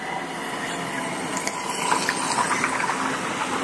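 Steady outdoor noise with the faint, even hum of a motor running at a distance.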